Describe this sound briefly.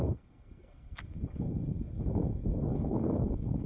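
Wind buffeting the microphone in gusts.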